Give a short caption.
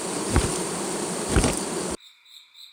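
Honeybees buzzing around an open hive.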